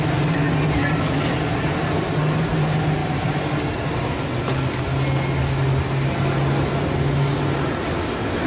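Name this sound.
room ambience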